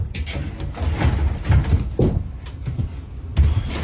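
Loose-tube fiber optic cables being handled and moved: scattered scrapes and knocks of the cable jackets, with one sharp knock a little before the end.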